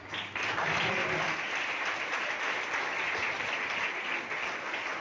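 Audience applauding, breaking out a moment in and continuing steadily.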